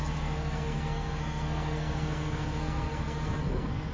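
Steady mechanical hum with a constant pitch and a low rumble beneath it, unchanging throughout.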